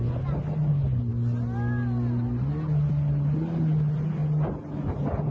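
Motorboat engine droning steadily as it tows an inflatable ride over the water, its pitch stepping up about two and a half seconds in. A rising-and-falling voice cry about one and a half seconds in.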